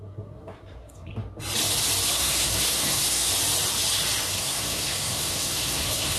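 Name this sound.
water tap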